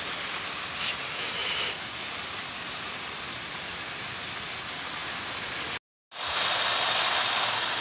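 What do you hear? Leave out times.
Artificial rain from garden sprinklers: a steady hiss of water spray falling on palm fronds and grass.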